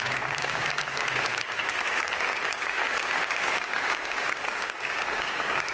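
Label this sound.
applause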